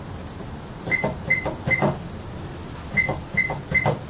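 Sam4S ER-180U cash register keypad being pressed repeatedly, each press giving a short high beep with a key click. There are two quick runs of three presses, one starting about half a second in and the other about two and a half seconds in: multi-tap entry of letters for a product description.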